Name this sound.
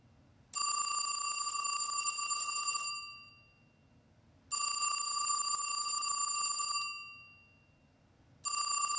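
telephone ringer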